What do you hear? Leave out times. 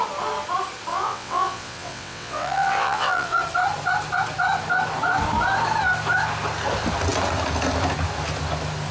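Barnyard poultry calling: a short run of notes.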